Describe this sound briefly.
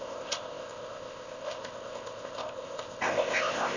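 A parked fire engine's engine and pump running with a steady hum, under faint voices of firefighters talking.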